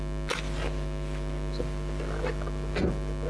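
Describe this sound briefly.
Steady electrical mains hum.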